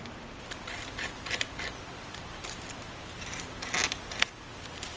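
North American beaver gnawing through a thick poplar limb, its incisors scraping and crunching the wood in irregular bites, with louder crunches about three and a half seconds in.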